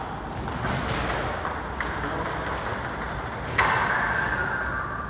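Table tennis balls clicking off paddles and tables during rallies, a few sharp ticks over steady background noise. A louder stretch with a held tone starts about three and a half seconds in.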